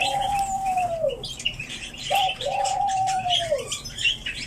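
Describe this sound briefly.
Eurasian bullfinch piping its call.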